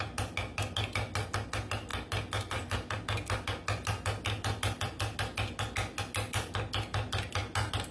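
Wooden chopsticks beating a raw egg in a small ceramic bowl, tapping the bowl in a quick steady rhythm of about four or five clicks a second.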